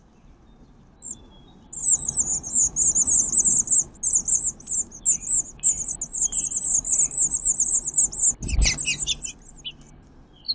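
Songbird nestlings about two weeks old begging while a parent feeds them: a high, rapid, buzzy chatter that starts about one and a half seconds in and runs until a single thump about eight and a half seconds in. A few short scattered chirps follow.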